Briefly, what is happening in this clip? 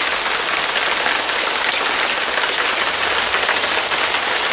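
Sliced mushrooms frying in butter and oil in a large cast iron pan: a steady sizzle with scattered small pops and crackles.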